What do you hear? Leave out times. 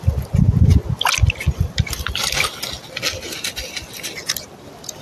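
Wet mud squelching and water dripping as a stone is picked out of the shallows by hand, with scattered small clicks and soft thuds.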